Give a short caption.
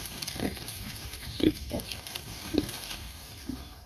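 Kunekune pigs, sows and piglets, grunting quietly in short sounds scattered through.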